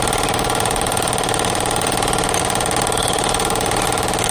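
Film projector running: a steady mechanical whirr with a fast, even clatter of many beats a second over a constant hum.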